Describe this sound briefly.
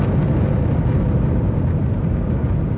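Cabin noise of an Airbus A320 landing.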